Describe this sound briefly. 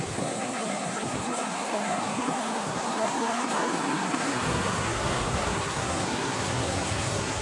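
A steady, even rushing noise with no clear pitch or rhythm.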